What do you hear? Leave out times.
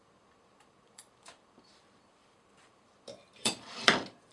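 Hammer striking a steel drift punch to drive the groove pin through the planetary and shaft of a KitchenAid stand mixer. Sharp metallic taps come in quick runs of several.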